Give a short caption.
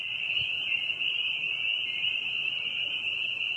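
Chorus of spring peepers: many tiny frogs peeping together in a dense, steady, high-pitched chorus.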